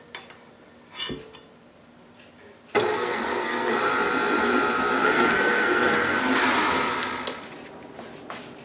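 KitchenAid stand mixer's motor starting suddenly about three seconds in and running for several seconds with a steady whine that rises a little, beating butter and sugar for creaming, then winding down and stopping; a few light clicks before it starts and knocks after it stops.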